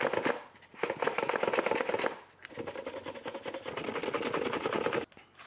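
Green apple being sliced on a handheld mandoline over a stainless steel bowl: rapid back-and-forth strokes in three runs with short pauses. Near the end, a knife chopping green onions on a wooden cutting board, a few sparser cuts.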